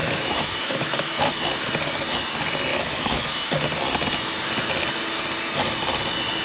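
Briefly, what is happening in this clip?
Electric hand mixer running, its beaters churning thick batter in a bowl.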